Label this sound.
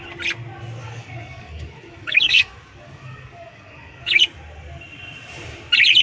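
budgerigar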